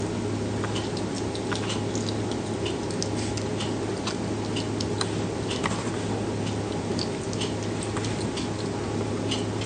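Slow loris chewing a piece of fruit: small, irregular clicks and smacks, several a second, over a steady low hum.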